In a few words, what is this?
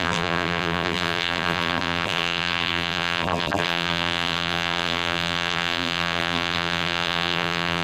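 frying meat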